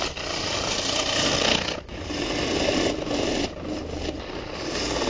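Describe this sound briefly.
A gouge cutting the outside of a spinning silver maple crotch bowl blank on a Powermatic wood lathe, shaping its bottom.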